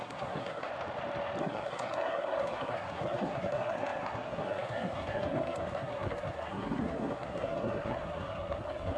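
A narrow-gauge train hauled by a diesel locomotive, running at a distance with a steady hum. Wind buffets the microphone with repeated low thumps.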